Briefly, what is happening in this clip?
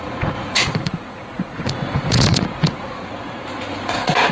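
Hands handling the wired branches of a young serut (Streblus asper) bonsai: a few short rustles and clicks.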